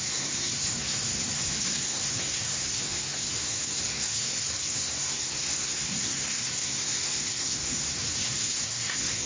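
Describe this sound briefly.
Steady heavy rain hissing throughout.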